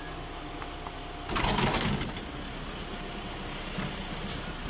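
Motorised sectional garage door lifting after its wall button is pressed, over a steady car engine hum, with a louder rush of noise about one and a half seconds in.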